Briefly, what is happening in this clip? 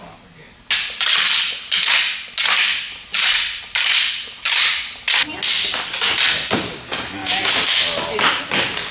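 Rattan fighting sticks striking in full-contact sparring between fighters in padded armour and helmets.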